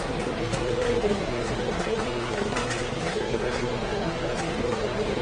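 Steady hum of a room fan or air conditioner running, with a persistent tone in it and faint, irregular light clicks scattered over it.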